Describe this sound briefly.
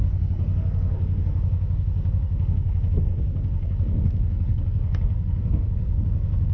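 Narrowboat's diesel engine running steadily at cruising speed: a low drone with a fast, regular beat.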